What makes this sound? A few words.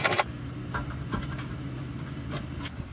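ratchet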